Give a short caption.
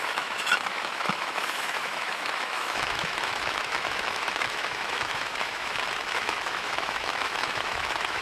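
Heavy rain falling steadily on a tent's fabric roof, with a few light clicks and knocks now and then.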